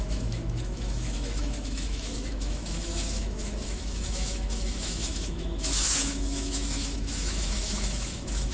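Thin plastic bags rustling and crinkling as minced garlic is packed into them spoon by spoon, with a louder rustle about five and a half seconds in, over a steady low hum.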